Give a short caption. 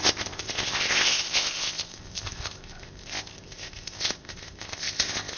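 Foil trading-card pack wrappers being torn open and crinkled by hand, an irregular rustling and crackling that comes and goes again and again.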